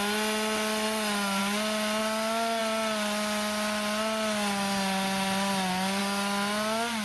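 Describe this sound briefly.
Two-stroke chainsaw cutting through wooden bridge piles.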